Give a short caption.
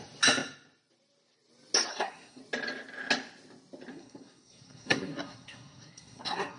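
Irregular metal clanks and knocks as a steel wheel with its tire is set onto an FMC tire changer's threaded center post and the clamping cone is fitted on top.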